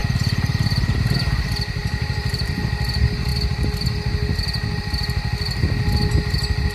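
Insects chirping in a steady high-pitched pulse about twice a second, over a low rumble.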